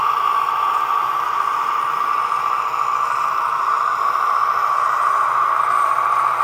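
H0-scale Ferivan model of an SNCV ART300 tram running along its layout track with its Benedini sound module on: a steady hissing running noise with a light rattle.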